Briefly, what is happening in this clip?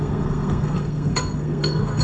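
Small metallic clicks and clinks of bolts and washers being hand-threaded into a fuel sump flange on a fuel tank, over a steady low hum.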